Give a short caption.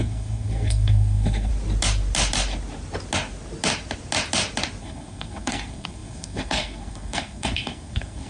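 A cockatoo chewing peas.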